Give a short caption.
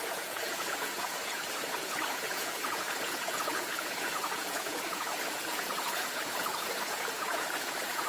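Shallow forest stream running over rocks, a steady trickling babble with little bass.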